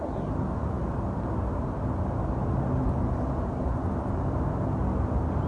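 Distant rumble of a Boeing 777-200ER's twin jet engines from far down the runway, low and steady and slowly growing louder as the takeoff gets under way.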